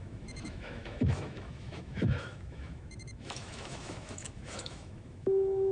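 Film soundtrack effects: two deep booms about a second apart, each dropping in pitch, then a steady humming tone that starts near the end.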